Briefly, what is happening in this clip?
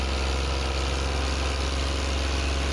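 Al-Ghazi 65 hp tractor's diesel engine running steadily under heavy load as it pulls a loaded sugarcane trolley.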